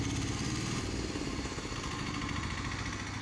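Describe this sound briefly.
Motor vehicle engine idling.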